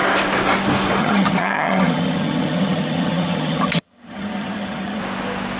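Small fridge door being opened by hand: a few light knocks and a brief rustle about two seconds in, over a steady low hum. The sound cuts off abruptly about four seconds in, leaving faint room tone.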